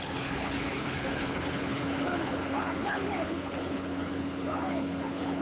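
A propeller airliner's engines running on the ground with a steady hum, with voices of people rising over it from about halfway in.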